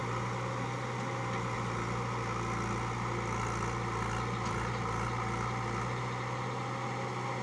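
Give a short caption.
JCB 3DX backhoe loader's diesel engine running steadily with a constant low hum while the backhoe loads soil into a tipper truck.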